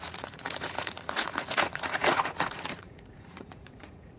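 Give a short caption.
Foil wrapper of a 2011-12 Titanium hockey card pack being torn open and crinkled by hand.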